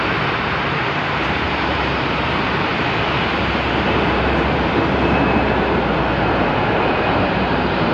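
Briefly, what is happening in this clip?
Jet aircraft engine noise.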